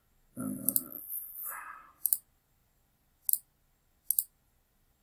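Computer mouse clicking: about five short, sharp single clicks spaced roughly a second apart, with a brief low mumble of a voice about a second in.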